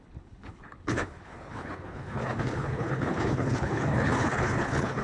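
Pickup truck engine pulling the truck while its V-plow pushes snow, growing louder from about two seconds in and easing slightly near the end. A sharp knock about a second in is the loudest single sound.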